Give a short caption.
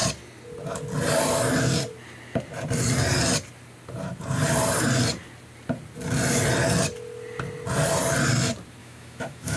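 The steel blade of a German army knife stroked back and forth across a sharpening stone.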